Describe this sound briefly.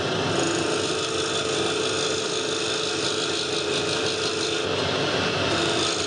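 Homemade wood lathe running while a turning tool cuts the spinning wooden blank: a steady rush of cutting over the motor's hum, with a few short breaks as the tool eases off.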